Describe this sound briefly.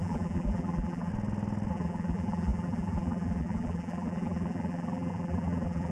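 1939 Red Panther Model 40 single-cylinder motorcycle engine running steadily while the bike is ridden.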